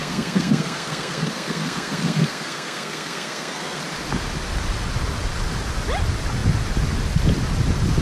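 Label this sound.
wind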